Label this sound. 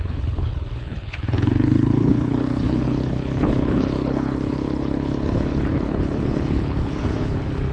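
scooter engine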